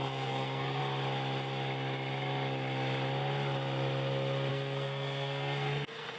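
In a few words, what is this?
outboard motor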